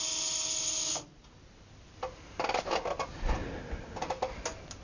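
Cordless drill/driver running steadily, backing a screw out of a sheet-metal cover panel, then stopping abruptly about a second in. After a short pause come scattered light clicks and rattles of loose screws being handled.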